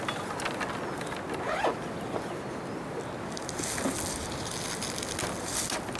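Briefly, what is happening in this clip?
Twigs being cut and broken off a tree: a few sharp snaps and clicks.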